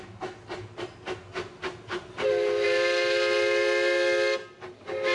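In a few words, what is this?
steam locomotive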